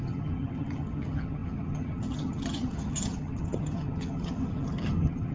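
A person eating close to the microphone: biting and chewing, with many small crunchy clicks. A steady low hum runs underneath.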